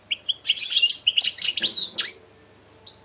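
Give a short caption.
A small songbird singing.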